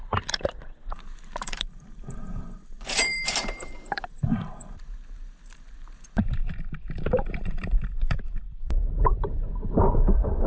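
Water sloshing and gurgling around a spearfisherman's camera as it moves at and below the surface, with scattered knocks. About six and a half seconds in it turns into a louder low underwater rumble as the camera goes under.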